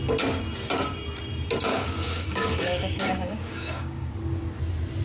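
Steel ladle stirring milk in a stainless-steel pot, scraping and knocking against the pot about five times, over a steady low hum.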